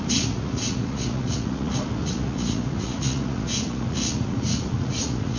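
Colouring strokes rubbing back and forth on paper, a regular scratching of about two or three strokes a second over a low steady hum.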